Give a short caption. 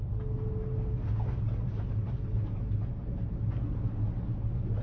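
Steady low engine-like drone.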